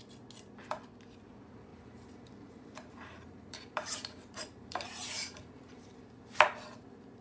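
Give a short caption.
Kitchen knife slicing tomato on a round wooden cutting board, the blade knocking on the wood. Scattered light taps give way to a run of knocks.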